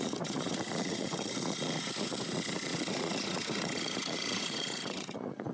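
Bowl gouge cutting the inside of a spinning maple burl bowl with epoxy-filled voids on a wood lathe: a continuous rough hiss of shavings with fine, rapid ticking. The high hiss cuts off about five seconds in, when the tool comes off the wood.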